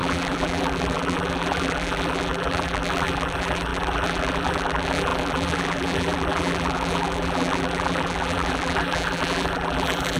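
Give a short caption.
Steady loud roar of road traffic noise under a highway overpass, even and unbroken.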